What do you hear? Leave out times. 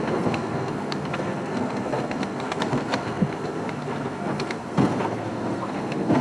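Open game-drive vehicle driving along a dirt track: steady engine and road noise with frequent short knocks and rattles.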